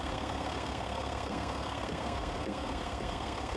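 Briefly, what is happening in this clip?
A steady engine hum, running evenly.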